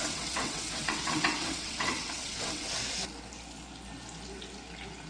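A carrot grated on a stainless steel box grater, repeated rasping strokes; about three seconds in it gives way to the quieter, steady sizzle of breaded tilápia fillets deep-frying in hot oil.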